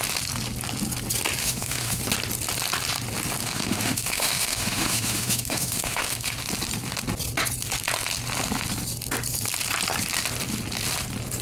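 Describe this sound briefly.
Dyed chalk blocks and chunks crushed and crumbled by hand, a dense run of crisp crunching and crackling.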